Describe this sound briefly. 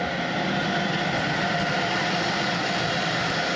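Electric locomotives running on the line.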